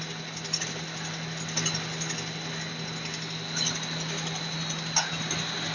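Snack-pellet extruding line running: a steady machine hum with a thin high whine over it, and light scattered ticking from the pellets on the conveyor.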